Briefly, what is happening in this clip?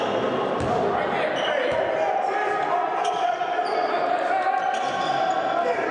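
Basketball game on a hardwood gym floor: the ball dribbling and bouncing, with short high sneaker squeaks and players' and spectators' voices. Everything echoes in the hall.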